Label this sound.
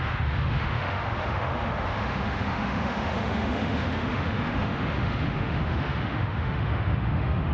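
jet airliner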